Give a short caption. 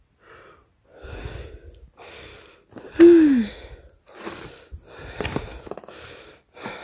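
Cardboard box holding a soccer ball being handled and opened: irregular rubbing and scraping.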